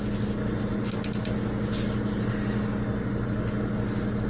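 Steady low hum with a quick run of four faint light clicks about a second in and one more near two seconds, from small engine parts being handled on the workbench.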